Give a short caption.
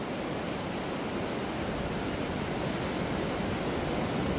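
Ocean surf breaking and washing up onto a sandy beach: a steady rush of water with slight swells in loudness.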